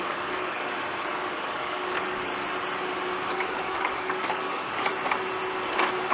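Diesel engine of a JCB 3DX backhoe loader running steadily under hydraulic load as the backhoe digs, with scattered sharp knocks from the bucket and its linkage, mostly in the second half.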